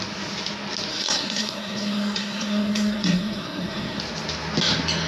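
Plastic skincare bottles being handled, giving a few scattered clicks and knocks, the sharpest one shortly before the end, over a faint steady hum.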